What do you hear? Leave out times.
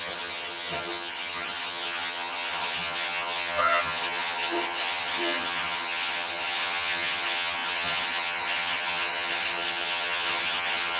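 Ginger, garlic and green-chilli paste sizzling steadily in hot oil in a nonstick kadai as it is stirred with a spatula.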